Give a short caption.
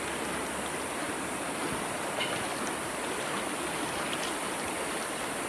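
Shallow, clear mountain river running over stones: a steady, even rush of water.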